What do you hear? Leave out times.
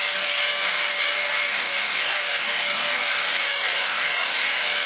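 Small electric motor whirring steadily, with a constant hum.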